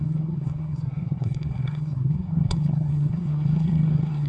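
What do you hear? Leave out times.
Metal spoon tapping and clinking against an aluminium bowl in scattered strokes as dessert ingredients are mixed.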